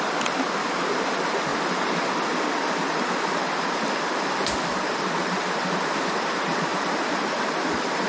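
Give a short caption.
Creek water rushing steadily.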